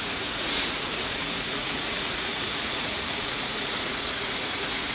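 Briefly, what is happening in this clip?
Lego Technic motor and plastic gear train running steadily, turning the model on its turntable.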